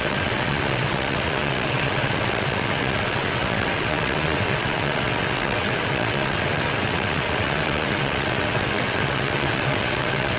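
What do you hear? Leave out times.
Steady rush of Airbus A320 cockpit noise while taxiing slowly: engines at idle thrust and the air conditioning, with a faint high whine.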